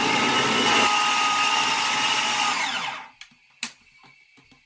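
Small electric food processor running with its bowl overfilled with a heavy oat, apple and date dough mix, a steady loud motor whine, then switched off and spinning down about three seconds in. A single click follows shortly after.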